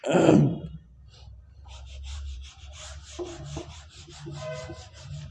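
Whiteboard duster rubbing the marker writing off a whiteboard in quick back-and-forth strokes, which stop abruptly near the end. A louder brief rustle in the first second, as the person moves past close to the microphone.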